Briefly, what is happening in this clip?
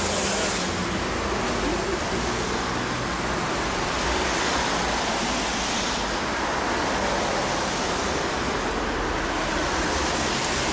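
Road traffic going by in the street.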